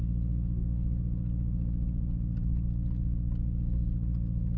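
Car engine and road noise while driving, heard from inside the car: a steady low drone with a few faint light clicks.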